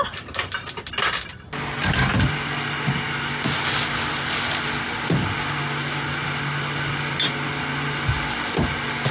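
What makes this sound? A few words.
refrigerator alarm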